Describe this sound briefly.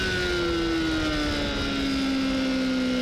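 Honda CBR600RR inline-four engine at high revs. Its pitch rises and falls with throttle and gear changes.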